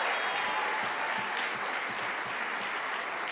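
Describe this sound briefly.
Audience applauding in a hall, with a few shouts among the clapping, slowly dying away.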